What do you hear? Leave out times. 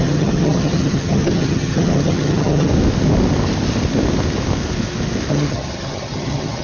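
Wind buffeting the camcorder microphone in gusts. Mid-way a motor vehicle passes: a low engine hum with tyre noise swells to a peak and fades again.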